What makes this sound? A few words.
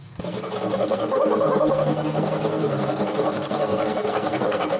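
hand saw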